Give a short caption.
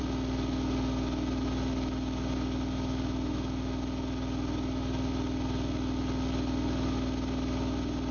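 Siemens Siwamat iQ front-loading washing machine running its drum at speed: a steady motor hum with a strong, even tone.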